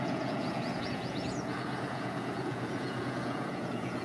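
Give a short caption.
Distant Indian Railways ALCO diesel locomotive hauling a passenger train, its engine running with a steady drone over the rumble of the coaches.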